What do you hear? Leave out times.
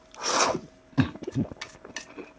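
Close-miked eating of kimchi ramen: several long, loud noodle slurps.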